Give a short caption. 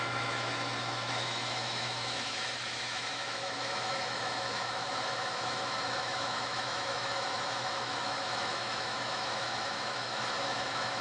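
Small electric centrifugal pump running steadily, a whine over an even hiss, as it circulates water through a clear reservoir. Its control valve is opened to force the pump to cavitate, filling the water with fine air bubbles.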